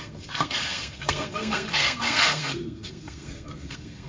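Badminton rally: sharp racket strikes on the shuttlecock, with shoes scraping and scuffing on the gritty dirt court between them. The loudest scuff comes about two seconds in.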